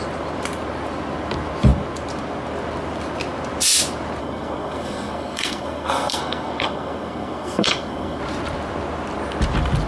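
Small handling and eating noises while bananas are peeled and eaten: a low thump about two seconds in, a short loud hiss near four seconds, and a few sharp clicks and rustles after.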